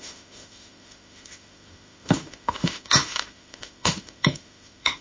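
Thin lumpia wrapper sheets being peeled apart and handled by hand: a quiet start, then a handful of short, crisp rustles and taps in the second half.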